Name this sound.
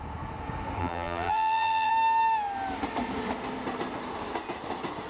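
train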